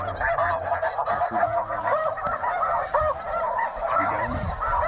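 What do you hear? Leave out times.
Snow geese calling, many birds at once: a dense, unbroken chorus of short overlapping honks.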